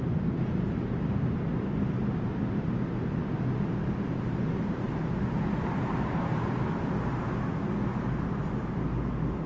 Köln, Hans-Böckler-Platz
night ambience, pedestrians, bikers, cars and trains